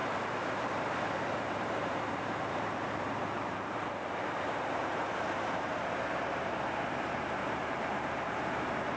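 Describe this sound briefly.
T-72 tank's V12 diesel engine running steadily, heard close up over the engine deck grilles.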